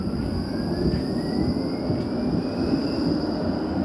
Sound effects > Vehicles
A tram is passing by and speeding up. Recorded in Tampere with a samsung phone.